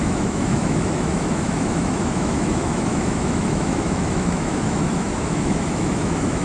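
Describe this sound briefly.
Steady rushing of a cold lahar, a volcanic mudflow from Semeru, running through the river gorge below as steam rises off it.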